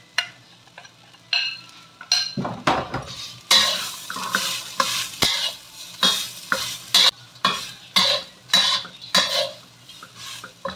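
Metal spatula scraping and tossing seasoned grated coconut around a hot wok, in repeated strokes about two a second from a couple of seconds in, with a light sizzle under them. The coconut is being briefly stir-fried dry.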